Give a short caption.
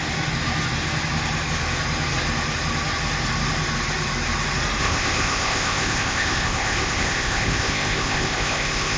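1968 Pontiac Parisienne's 396 cubic-inch V8 idling steadily with a deep low rumble.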